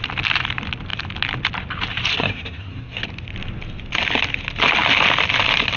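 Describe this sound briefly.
Hands crushing and crumbling dry moulded blocks of red dirt.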